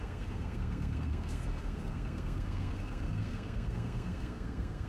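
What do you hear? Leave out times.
City street traffic.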